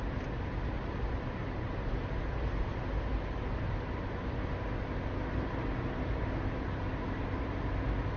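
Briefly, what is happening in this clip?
Steady low outdoor rumble with a few faint steady hums in it.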